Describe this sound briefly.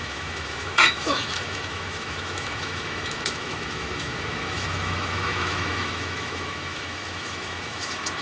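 Metal parts and hand tools being handled while the starter motor is fitted to the BMW K75 engine: scattered light clicks and knocks.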